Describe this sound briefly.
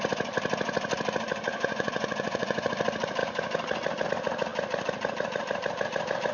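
A 1½ HP John Deere single-cylinder engine on a small John Deere tractor, running steadily with an evenly spaced chugging exhaust beat as the tractor drives along.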